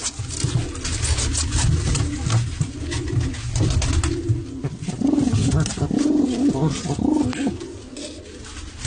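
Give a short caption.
Turkish tumbler pigeons cooing over and over in a small loft pen.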